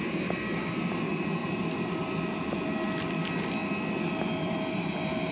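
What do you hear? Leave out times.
A parked Airbus A320 jet airliner's turbine running steadily: a constant rumble with several high, steady whining tones layered on top.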